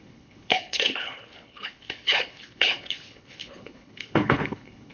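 Close-miked gulps and swallows of water drunk from a bottle, about eight separate sounds at uneven spacing, with a deeper, heavier one near the end.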